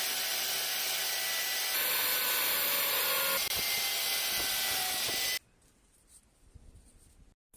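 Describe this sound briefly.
Bench drill press running, its bit boring holes through a small turned wooden wheel hub.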